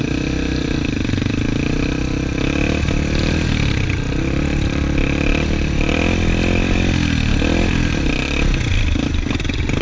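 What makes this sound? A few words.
dirt bike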